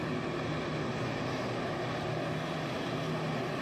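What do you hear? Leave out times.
Tank driving past on a paved road: the steady drone of its engine over the clatter of its steel tracks.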